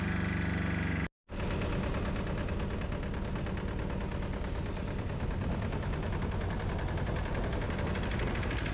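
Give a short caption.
A vehicle engine running steadily and evenly.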